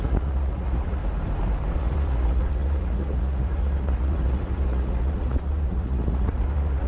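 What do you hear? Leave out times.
Jeep driving steadily on a dirt road, its engine and tyre noise under a loud, constant wind rumble on the fender-mounted camera's microphone.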